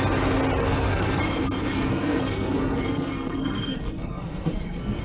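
Passenger train running, heard from the gangway between carriages: a loud rumble of wheels and running gear. From about one and a half seconds in, the steel wheels squeal on the rails in several high, steady tones that come and go. The rumble eases slightly near the end.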